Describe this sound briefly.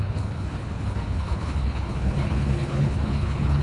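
Busy city road traffic heard from the sidewalk: cars, motorbikes and heavier vehicles running past with a steady roadway hum.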